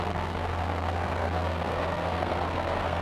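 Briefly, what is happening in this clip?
Jump aircraft in flight heard from inside the cabin with the jump door open.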